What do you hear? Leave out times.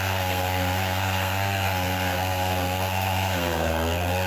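Chainsaw at full throttle in an Alaskan chainsaw mill, ripping lengthwise through a black cherry log; the engine pitch dips and recovers again and again as it bogs under load.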